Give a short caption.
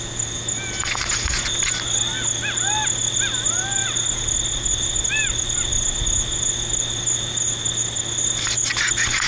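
Golden jackals howling in chorus.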